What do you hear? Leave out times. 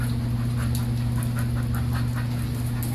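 Dogs, a standard poodle and a German shepherd, wrestling in play on a hard vinyl floor: short irregular scuffles and clicks over a steady low hum.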